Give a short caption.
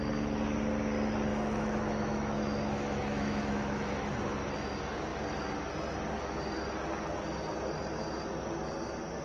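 Light helicopter flying past and away.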